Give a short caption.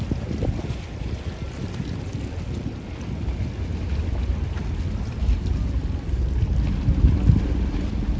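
Wind buffeting the microphone aboard a moving boat: an uneven, gusting low rumble with the boat's running noise and water beneath it.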